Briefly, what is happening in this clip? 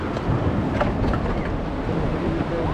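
Small waves washing onto the beach, with scattered knocks and clicks on the boat and faint voices in the background.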